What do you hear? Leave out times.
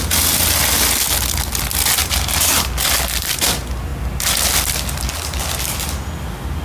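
Plastic candy packaging crinkling and crackling as a bag is handled, with a few sharper snaps.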